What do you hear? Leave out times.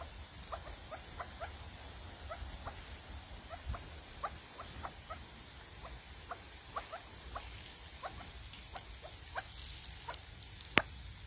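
A flock of chukar partridges giving soft, short calls, scattered irregularly and overlapping.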